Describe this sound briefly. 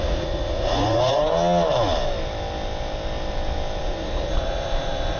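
Small electric hobby motor being powered up: clicks as the leads connect.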